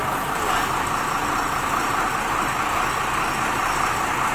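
Steady, unbroken drone of a truck engine idling.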